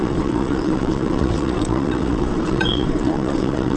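Steady low hum of a quiet kitchen, with a faint click or two from a spice shaker held over a fish on a plate, a little under three seconds in.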